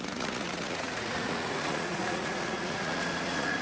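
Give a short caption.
Turbine helicopters flying overhead.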